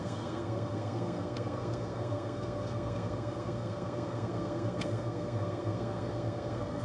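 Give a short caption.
Steady machine hum with several steady tones, like a fan or air-conditioning unit running in a small room.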